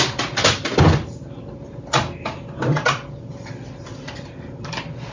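Stamping tools and cardstock being handled on a craft table: a run of short clicks, taps and paper rustles, with one heavier knock about half a second in and a few scattered taps after.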